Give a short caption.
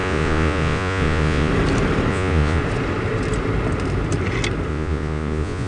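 The Öko-Polo's supercharged two-cylinder direct-injection diesel running on the move.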